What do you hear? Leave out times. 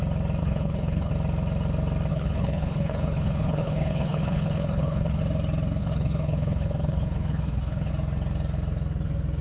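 2003 Yamaha 40 hp four-stroke outboard motor running steadily on flushing muffs with its cowling off.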